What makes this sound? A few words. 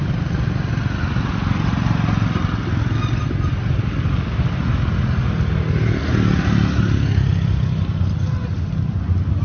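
background rumble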